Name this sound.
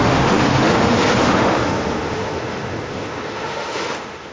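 ocean waves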